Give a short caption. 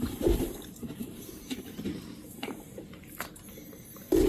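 Kitchen knife cutting into a pumpkin's shell: scattered soft crunches and low knocks.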